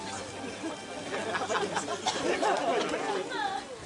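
Many voices chattering at once, overlapping, with no single voice standing out; a higher voice rises above the chatter near the end.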